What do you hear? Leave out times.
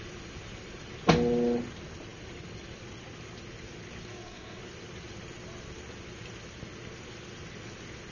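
Consul 16 kg top-load washing machine filling.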